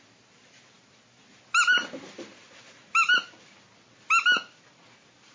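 A squeaky dog toy squeaking three times, each a quick double squeak, a little over a second apart.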